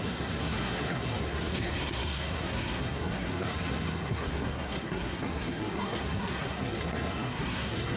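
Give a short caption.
Potash covered hopper cars of a freight train rolling past steadily, the wheels rumbling and clicking over the rail joints.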